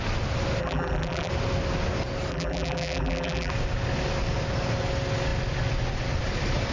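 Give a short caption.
Steady jet aircraft noise on the apron: a loud, even rush with a low rumble and a constant mid-pitched whine that drops back briefly a couple of times.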